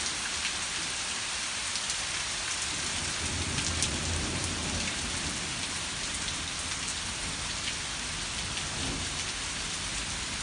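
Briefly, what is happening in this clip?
Rain from a severe thunderstorm falling steadily.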